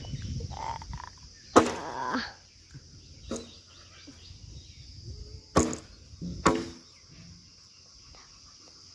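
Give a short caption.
Axe blows chopping bamboo on the ground: a handful of sharp strikes at uneven intervals, over a steady high buzz of insects.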